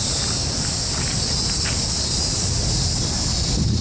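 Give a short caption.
Steady high-pitched chorus of insects.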